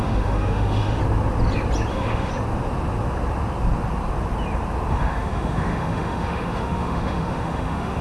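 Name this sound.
birds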